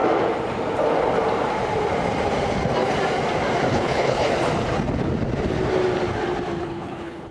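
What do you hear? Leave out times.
JR Yamanote Line electric train passing close alongside a station platform, its wheels clattering over the rail joints, with a whine that falls slowly in pitch.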